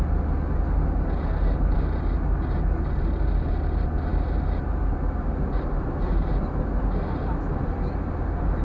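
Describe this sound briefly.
Steady low rumble of a car's engine and tyres heard inside the cabin while driving.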